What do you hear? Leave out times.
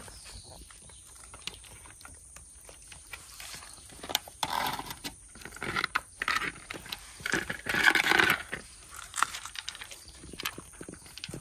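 Cats chewing food.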